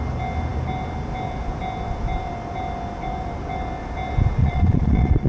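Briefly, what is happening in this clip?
Japanese railway level crossing alarm ringing continuously, a rapid repeating ding, on the Hanshin Electric Railway. Short low rumbles of wind on the microphone come and go over it.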